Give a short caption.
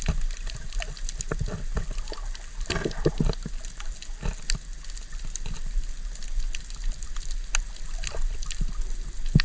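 Sea water heard underwater.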